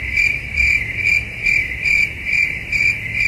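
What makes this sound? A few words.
chirping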